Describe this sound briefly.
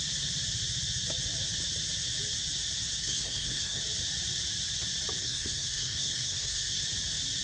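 A loud, steady, high-pitched insect chorus buzzing without a break.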